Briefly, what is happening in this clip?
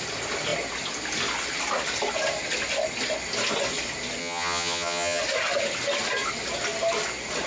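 Kitchen tap running into a sink while dishes are washed and rinsed, with occasional short clinks of dishes.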